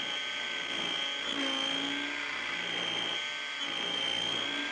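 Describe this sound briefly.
T-Rex 800 RC helicopter in flight, heard from its onboard camera: a loud, steady high-pitched motor and drivetrain whine with the rotor beneath it. A lower tone rises and falls and cuts in and out as the helicopter manoeuvres.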